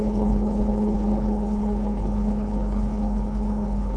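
Worshippers chanting a long, held "Om" together, the closing hum sustained on one steady pitch and slowly fading.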